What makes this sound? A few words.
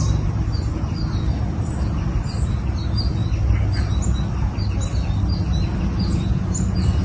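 bird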